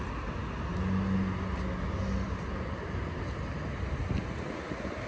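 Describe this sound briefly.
Road traffic on a busy multi-lane city street: a steady rush of passing cars.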